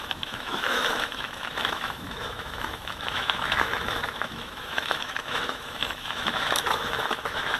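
Mountain bike tyres rolling over a loose gravel track: a steady crunch of stones under the tyres, with scattered small sharp clicks.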